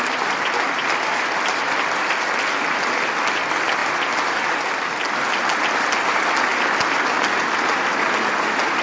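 A large audience applauding steadily: dense, even clapping that holds at one level throughout.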